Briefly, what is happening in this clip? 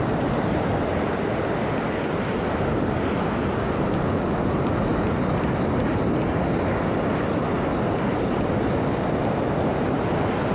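Ocean surf breaking and washing up a sandy beach: a steady, unbroken rush of small waves.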